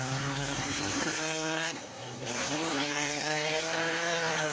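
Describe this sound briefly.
Several figure-8 dirt-track race cars' engines running and revving together, heard from trackside, their pitches rising and falling.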